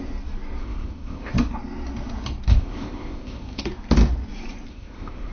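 A handful of irregular light clicks and knocks as small plastic LED light stands are picked up and handled on a tabletop.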